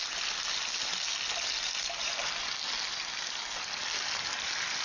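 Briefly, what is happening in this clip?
Bulgogi (Korean marinated beef) and rolled rice cakes sizzling as they fry: a steady hiss.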